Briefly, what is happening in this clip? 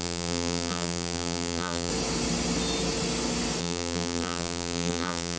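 Surgical suction hose running at the incision during laser surgery: a steady hiss of air being drawn in, over a machine hum.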